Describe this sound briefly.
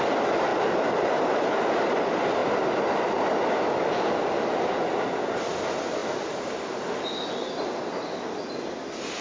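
New York City subway G train running through a tunnel.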